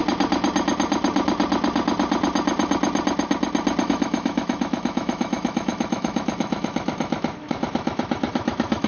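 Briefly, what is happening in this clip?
Hydraulic rock breaker on a Hyundai crawler excavator hammering rock with rapid, even blows.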